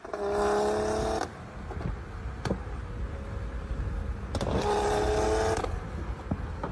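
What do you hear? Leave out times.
Mk5 Toyota GR Supra engine and exhaust revved over and over.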